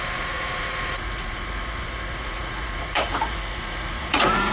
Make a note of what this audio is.
Various mechanical clicks and whirrs from playing, rewinding VHS video tape player (2005). MiniDisc recorder with Sony ECM-DS70P.